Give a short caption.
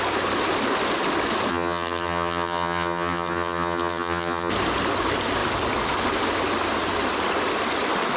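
Shallow, rocky mountain stream rushing over stones and riffles in a steady, even wash of water.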